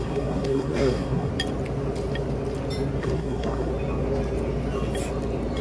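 Utensils clinking now and then against a bowl as noodle soup is eaten, a few short sharp clicks over a steady low background hum.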